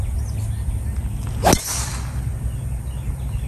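Golf driver striking a ball off the tee: a single sharp crack about halfway through.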